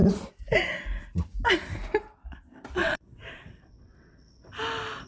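A dog making a string of short whines and huffs, with a longer breathy sigh about four and a half seconds in.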